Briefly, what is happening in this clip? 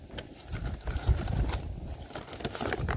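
Foil ration packets crinkling and rustling as they are handled, with many irregular crackles.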